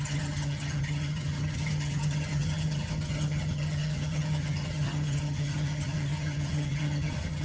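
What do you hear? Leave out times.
A 1970 Boss 302 Mustang's V8 runs through FPA headers, a Dr. Gas X-pipe and SpinPro mufflers.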